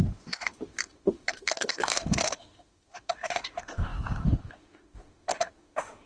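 Clicks, knocks and a few dull thumps of a person moving in and out of a van's leather captain seats by the open sliding door. The thumps come near the start, about two seconds in and about four seconds in.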